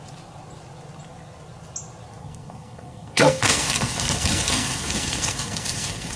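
Bow shot at a feeding doe: a sharp crack of the string release and the arrow striking, then the startled deer scattering, hooves and brush crashing for about three seconds before it cuts off suddenly. A few faint bird chirps come before the shot.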